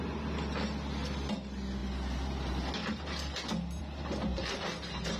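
Hyundai hydraulic excavator's diesel engine running steadily, with several sharp knocks and clatters over it, the loudest about a second in.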